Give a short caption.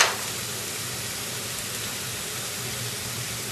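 Onion, tomato and coconut masala paste sizzling in oil in a nonstick pan, at the stage of frying until the oil separates. A spoon stirs and scrapes through it.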